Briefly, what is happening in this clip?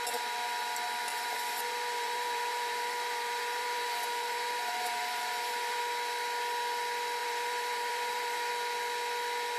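Microwave oven running with a steady electrical hum.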